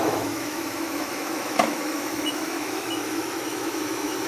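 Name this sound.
CNC router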